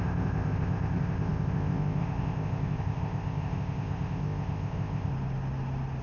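Vehicle cabin at highway cruise: a steady low engine hum over road and tyre noise.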